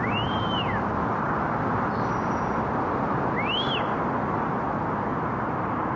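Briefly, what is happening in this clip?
Steady distant city noise heard from above the city.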